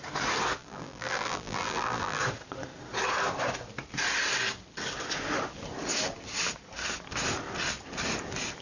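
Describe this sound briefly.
Gloved hand smearing and pressing wet paper-pulp modeling clay (Celluclay) onto foam scenery, in a series of irregular rubbing, scraping strokes.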